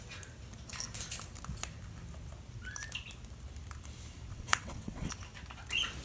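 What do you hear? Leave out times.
Senegal parrot cracking and chewing seeds: faint, irregular clicks and crunches from its beak, a few of them louder than the rest.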